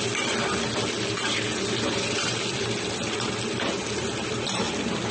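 Potato cubes sizzling in hot mustard oil in a kadai, with a metal spatula scraping and clinking against the pan as they are turned. A ringing metallic clank comes near the end.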